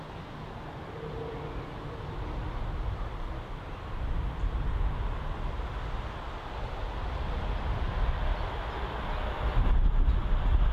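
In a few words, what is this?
diesel locomotive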